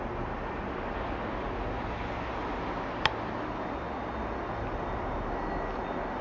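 Steady background rumble and hiss of ambient noise, with a single sharp click about three and a half seconds in.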